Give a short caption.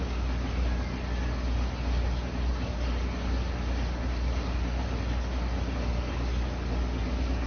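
Aquarium filtration running: a steady low hum with water bubbling and trickling.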